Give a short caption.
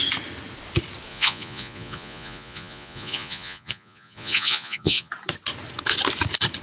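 Paper being folded and creased by hand: irregular bursts of rustling and crisp crackling clicks, with short silent gaps between them.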